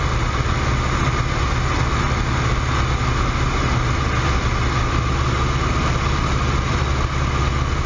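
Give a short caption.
WACO YMF-5 biplane's Jacobs radial engine and propeller running steadily at cruise power, heard from the open cockpit with the rush of the slipstream.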